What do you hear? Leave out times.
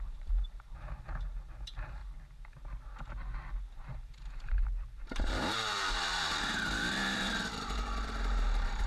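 Clatter and knocks.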